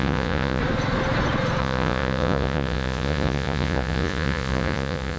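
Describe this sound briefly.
Motorcycle-drawn tuk-tuk under way, its engine running steadily under a heavy rush of road and wind noise.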